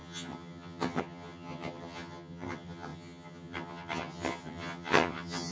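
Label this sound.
gift box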